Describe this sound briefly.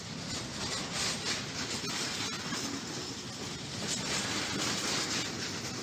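Intermodal freight train passing close by, its wagons' wheels clattering over the rail joints with a loud, steady rush.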